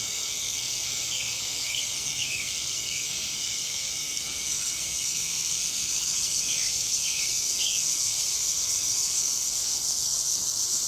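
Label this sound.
insects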